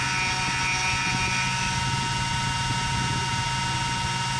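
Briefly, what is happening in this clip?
A 300 W CNC router spindle runs with a steady high whine while a 3 mm flat end mill cuts a 1 mm-deep groove in a wood board.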